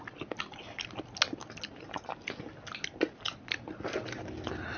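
Close-miked mouth sounds of people eating ice cream: wet lip smacks, licking and slurps with occasional crunchy bites, coming as many irregular short clicks.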